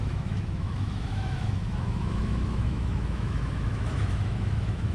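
Yamaha Mio Gravis scooter engine running at walking pace in slow street traffic: a steady low rumble with no sharp events, picked up by a helmet-mounted camera.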